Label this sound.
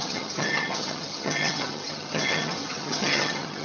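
power press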